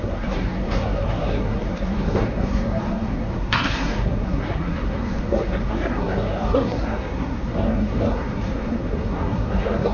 Sounds of the restaurant onboard of a Caledonian MacBrayne ferry to the Isle of Islay.
Recorded with a Sound Devices MixPre-6 mkII and a pair of stereo LOM Uši Pro.